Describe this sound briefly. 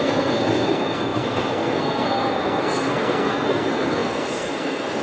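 Intermodal freight cars rolling across a trestle bridge: a steady rumble and rattle of wheels on rail, with thin high wheel squeals.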